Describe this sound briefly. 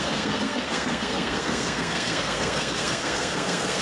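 Steam-hauled passenger train passing close by, its coach wheels clattering over the rail joints.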